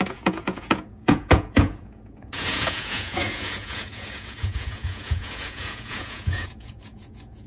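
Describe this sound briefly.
Kitchen work sounds: scattered knocks and clicks of utensils and dishes.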